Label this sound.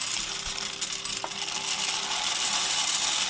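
candy pouring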